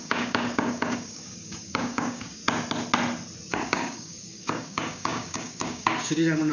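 Kitchen knife chopping garlic and onion on a plastic cutting board: a steady run of quick knocks as the blade strikes the board, several a second.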